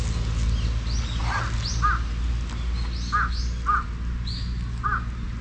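Birds calling outdoors: short, arched calls repeated several times, a second or so apart, with higher thin chirps in between, over a steady low rumble.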